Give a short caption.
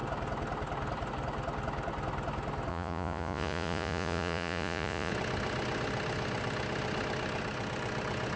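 John Deere 450 crawler loader's diesel engine idling steadily, close to the microphone.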